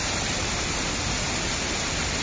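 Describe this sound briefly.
A waterfall and river in flood, muddy water rushing in a loud, steady noise that does not let up.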